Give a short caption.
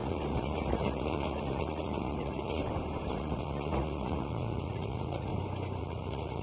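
A 4x4 vehicle's engine and road noise while driving.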